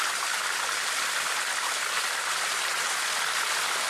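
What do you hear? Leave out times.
Thin fall of water pouring off a rock ledge and splashing into a shallow, stony stream: a steady rushing splash.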